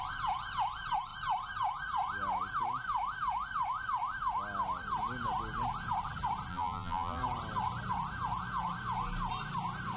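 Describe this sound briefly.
Emergency vehicle siren in a fast yelp.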